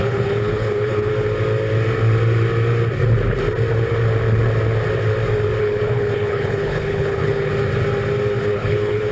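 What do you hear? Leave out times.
Dirt-track race car engine at full race speed, heard from inside the cockpit.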